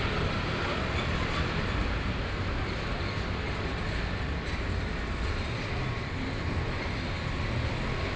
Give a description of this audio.
Traffic Sound, Old small streets, Narrow channel, Binaural recordings, Zoom H6+ Soundman OKM II